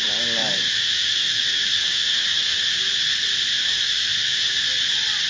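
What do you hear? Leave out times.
A steady, high-pitched insect chorus drones without a break, a daytime tropical-forest background.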